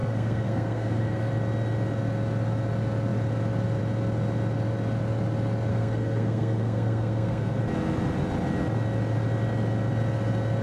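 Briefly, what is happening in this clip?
Zenith CH-701 STOL's Rotax 912 flat-four engine and propeller running steadily in flight, a continuous drone.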